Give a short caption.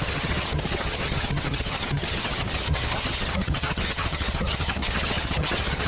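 Binary data from the APT package cache file srcpkgcache.bin played back as raw 32-bit float audio: a loud, harsh hiss thick with rapid crackling clicks, unbroken and without pitch or rhythm.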